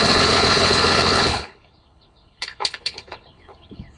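Electric starter cranking a 1982 Mercury 115 hp inline-six outboard for under two seconds: it spins up, holds a steady cranking note, then stops. The engine is being turned over for a spark check, and cylinder #6 shows no spark.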